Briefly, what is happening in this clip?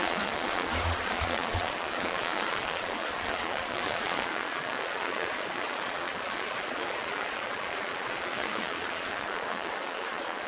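River water rushing steadily over shallow rapids, a continuous wash of noise.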